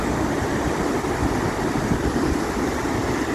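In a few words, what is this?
river rapids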